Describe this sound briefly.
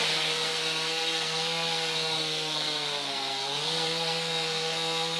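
Chainsaw cutting wood: the engine runs at high speed and dips sharply in pitch a few times under the load of the cut before recovering.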